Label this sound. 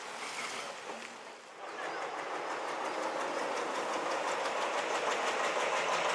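bus engine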